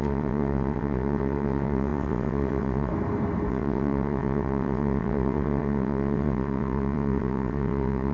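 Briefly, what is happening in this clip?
Cabin noise of a Boeing 737 MAX 9 taxiing: its CFM LEAP-1B engines running near idle with a steady hum and a held tone, over the rumble of the rolling aircraft.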